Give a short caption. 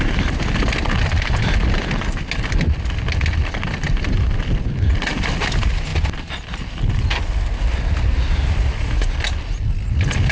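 Mountain bike ridden fast down a gravel bike-park trail: tyres crunching over loose stones, the bike's chain and suspension rattling with frequent sharp knocks, and wind rumbling on the action camera's microphone.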